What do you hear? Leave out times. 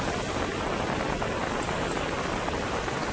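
Wind rushing over the microphone of a small handheld gimbal camera on a moving motorcycle, a steady noisy rush mixed with road noise.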